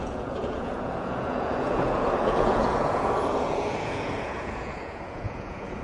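A vehicle passing by out of sight, swelling to its loudest about two seconds in and then fading away.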